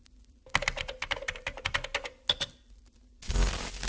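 Rapid computer keyboard typing, a dense run of clicks lasting about two seconds. Near the end it is cut off by a sudden loud burst of static noise, a glitch effect.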